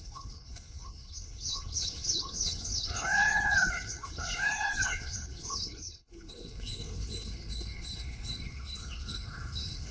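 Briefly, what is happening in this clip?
Birds calling outdoors.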